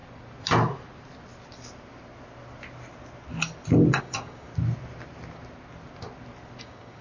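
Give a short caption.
Two adjustable steel wrenches clinking and knocking against a retention nut and expander cone as the nut is torqued down onto the cone body. There are a handful of separate sharp clinks.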